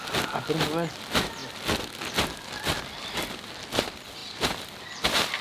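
Cypress mulch poured out of a plastic bag: the bag crinkles and the mulch falls in a run of irregular rustles and crackles.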